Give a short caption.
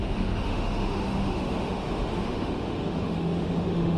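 Wind buffeting the microphone and waves washing against the jetty rocks, with the low, steady drone of a passing motorboat's engine under it.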